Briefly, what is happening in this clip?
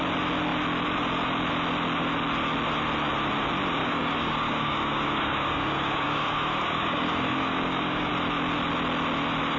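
Motorcycle engine heard from the rider's seat, its note rising and falling repeatedly with the revs, under a loud steady rush of wind.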